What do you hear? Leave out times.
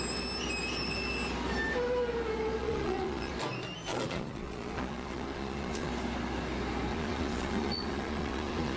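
Diesel engine of a WhiteGMC front-loader garbage truck running hard to power the Heil body's hydraulics while the lift arms cycle over the cab. High metal-on-metal squeals and whines come from the arms.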